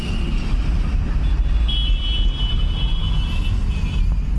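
Road noise heard inside a moving car: a steady low rumble of engine and tyres. A thin high-pitched tone sounds for about two seconds midway through.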